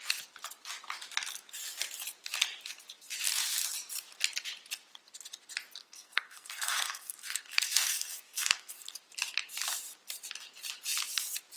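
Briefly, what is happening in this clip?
Tissue-foil origami paper crinkling and rustling as it is folded and creased by hand, in uneven crackles that come and go.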